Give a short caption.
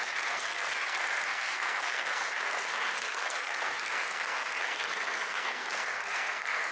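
The final piano chord dies away into a brief hush.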